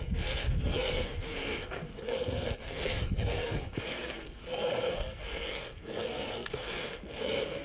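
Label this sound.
breathing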